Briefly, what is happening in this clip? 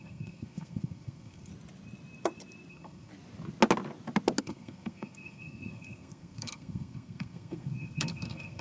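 Metal fish lip-grip tool and landing net being handled on a bass boat's deck: scattered clinks, clatter and knocks.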